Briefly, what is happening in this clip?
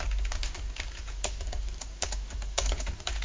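Typing on a computer keyboard: quick runs of keystrokes with two brief pauses.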